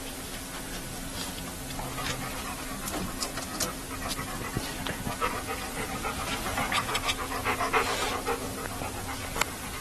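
A dog panting close to the microphone, a steady run of quick breaths.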